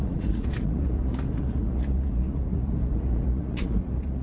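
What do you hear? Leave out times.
Steady low road and engine rumble inside a moving car's cabin, with scattered light clicks and rustles.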